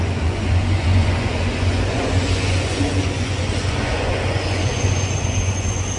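Scania 124G 360's inline-six diesel idling steadily, heard from inside the cab as a low, even hum.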